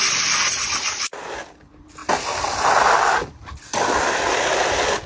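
Garden hose spray nozzle shooting water into a plastic kiddie pool, switched on and off in four bursts of about a second each with short breaks between.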